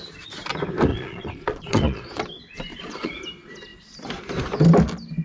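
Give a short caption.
Hard plastic parts of a Toyota GR Yaris air intake being handled and fitted: an irregular series of clicks, knocks and rattles as the air box is shifted and the intake duct pushed into place beneath it.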